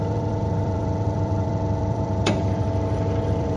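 Ferratti Ferro FCM-3243 Le Gazzio Doppio espresso machine's pump humming steadily at the start of an espresso shot, before coffee begins to flow from the portafilter spouts. A single sharp click comes about two seconds in.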